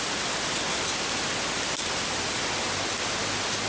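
Steady background hiss with no speech, broken by one short click about halfway through.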